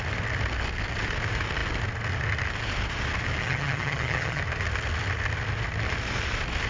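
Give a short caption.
Freefall wind rushing over a head-mounted camera's microphone.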